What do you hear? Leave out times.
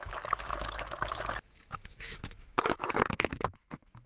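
A sea wave breaking over the rocks and washing across a rock-mounted action camera, water splashing on the microphone with many small clicks.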